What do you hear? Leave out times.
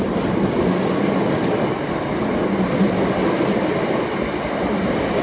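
South Western Railway Class 455 electric multiple unit pulling away and accelerating past: its traction motors whine in rising steps of pitch over the rumble of wheels on rail.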